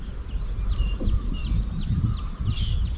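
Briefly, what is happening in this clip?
Birds calling.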